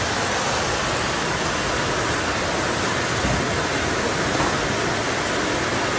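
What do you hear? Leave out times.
Muddy flash-flood water rushing down a street in a steady, unbroken torrent.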